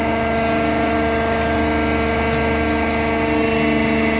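Electric motor of a ship's cargo crane running steadily under load, a constant machine hum with several steady tones.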